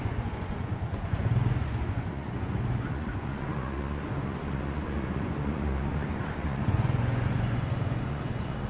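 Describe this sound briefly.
Street traffic.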